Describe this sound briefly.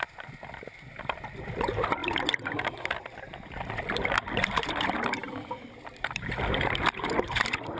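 Scuba regulator breathing underwater.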